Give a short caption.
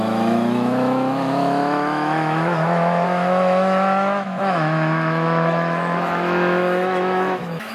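Lancia Fulvia Coupé rally car's V4 engine accelerating hard out of a hairpin.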